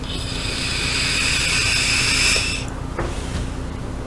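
Long hissing draw through the tank of a Vaporshark DNA 200 vape mod firing at 35 watts, lasting about two and a half seconds, followed by a softer breath as the vapor is exhaled.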